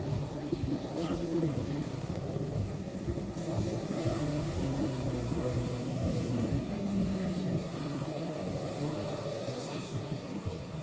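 A pack of ROK Junior racing karts running their 125 cc two-stroke engines. Several engine notes rise and fall at once and overlap as the karts speed up and slow for the corners.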